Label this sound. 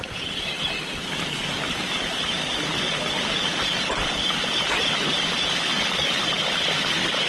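cicada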